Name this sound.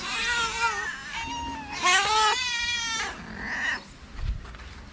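cat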